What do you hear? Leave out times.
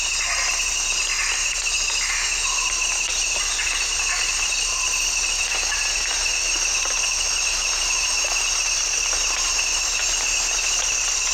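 Insect chorus with a steady high-pitched chirring, from a soundscape recorded in a natural habitat.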